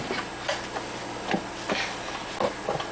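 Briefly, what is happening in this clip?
Plastic baby-wipes tub being handled and knocked about, giving about five short, sharp clicks and knocks.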